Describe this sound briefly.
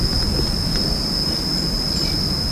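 A steady, high-pitched insect drone, one unbroken tone, over a low rumbling noise.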